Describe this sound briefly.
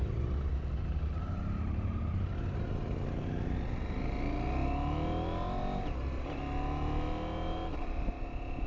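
Motorcycle accelerating up through the gears: the engine pitch climbs in about three rising steps.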